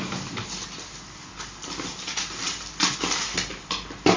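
Hands working at a new watch-battery package, trying to open it: plastic and card rustling with irregular taps and clicks, and a sharp knock near the end.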